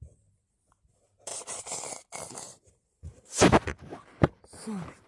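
Fabric rustling and scraping close to the phone's microphone as it moves over bedding and a plush toy, in several short bursts, with a knock about four and a half seconds in.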